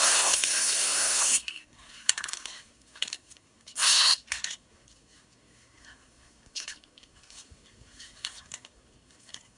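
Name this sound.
spray can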